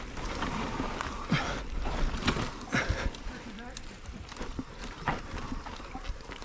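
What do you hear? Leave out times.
A mountain bike riding fast down a rough dirt trail. Tyres run over the dirt and the chain, suspension and frame give a continuous irregular clatter over roots and bumps, with wind rushing on the microphone.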